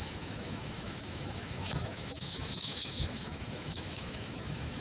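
Crickets chirping at night, a steady high-pitched pulsing trill, with a single sharp click about one and a half seconds in and a louder, nearer burst of chirping just after it.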